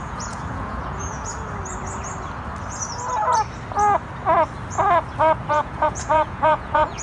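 Backyard hens in their pen: a soft steady hiss with faint high chirps. About three seconds in, one hen starts a loud repeated call that quickens from about two notes a second to three.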